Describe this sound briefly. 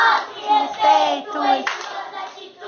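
A group of children singing together in phrases while clapping their hands in a body-percussion rhythm, with short breaks between phrases.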